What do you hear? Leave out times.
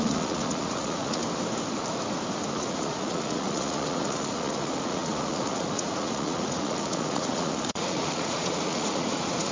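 Heavy rain falling steadily, drops striking outdoor surfaces.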